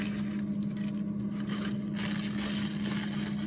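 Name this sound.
chip bag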